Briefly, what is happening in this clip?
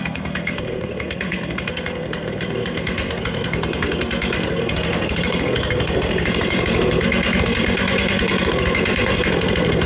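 Two-stroke chainsaw falling from a rev to idle and running steadily at idle.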